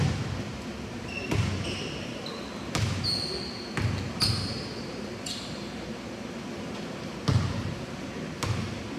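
A basketball bouncing on a gym floor in an uneven beat, with about seven sharp bounces one to two seconds apart, each trailing off in the hall. Several short, high sneaker squeaks come between the bounces in the first half.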